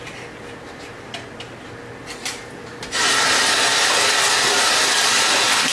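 A few light clicks and knocks of kitchenware being handled, then a kitchen tap turned on about two and a half seconds in, water running steadily into the sink.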